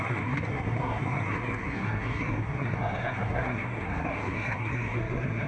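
A boat engine running steadily with a low hum, with wind on the microphone.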